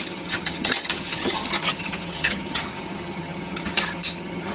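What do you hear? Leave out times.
Scattered short clicks and taps over a steady low hum.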